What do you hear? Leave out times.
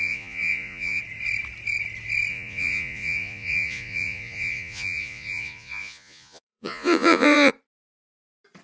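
Cricket-like chirping.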